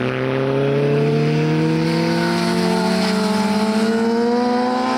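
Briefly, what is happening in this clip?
Sport motorcycles at speed on a race circuit. The engines rev up hard and drop sharply at each gear change, and the pitch bends as they pass close by.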